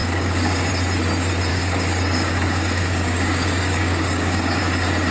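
Truck-mounted DTH (down-the-hole hammer) borewell drilling rig running while drilling: a loud, steady deep drone from the rig's engine and air compressor, with a hissing rush of air blowing cuttings and dust out of the borehole.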